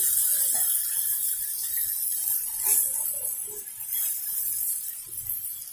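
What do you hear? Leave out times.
Elephant foot yam pieces frying in oil and spices in a pan: a steady sizzle with scattered scrapes and taps of a spatula as they are stirred.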